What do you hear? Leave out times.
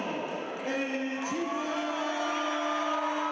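A boxing ring announcer's voice over the hall's public-address system, calling out in long stretched syllables.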